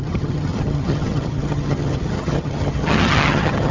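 Wind buffeting the microphone of a camera mounted on the outside of a moving car at highway speed, over a steady low road rumble. About three seconds in a louder hiss swells briefly and fades.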